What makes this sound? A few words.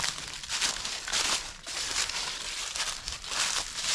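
footsteps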